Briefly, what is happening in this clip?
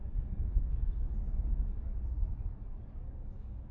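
Heavy wind rumble buffeting the microphone while riding, over road and traffic noise.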